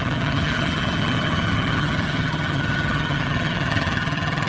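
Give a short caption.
Single-cylinder diesel engines of two-wheel walking tractors running steadily under load as they drag loaded rice trailers through deep mud.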